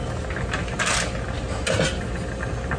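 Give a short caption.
A spoon scooping powdered sour-soup mix from a packet, over a low steady hum.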